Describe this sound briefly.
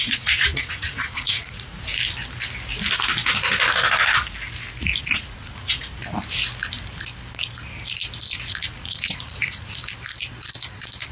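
A small dog chewing and gnawing on a stringy dog chew held in its paws: a fast, irregular run of sharp crunching clicks close to the microphone.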